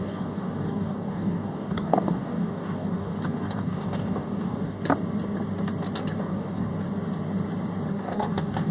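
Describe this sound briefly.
Fingers handling a compost pupal cell of a rose chafer and breaking it open, giving scattered small clicks and crackles over a steady low background hum.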